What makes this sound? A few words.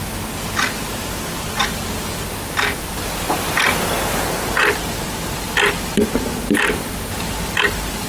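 clock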